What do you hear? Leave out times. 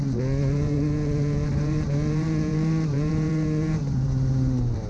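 Honda CR250 single-cylinder two-stroke motocross engine revving hard under way.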